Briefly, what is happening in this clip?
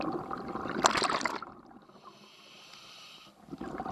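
A scuba diver breathing through a regulator: long bursts of bubbling exhaust alternate with shorter hissing inhalations, about three breaths in all.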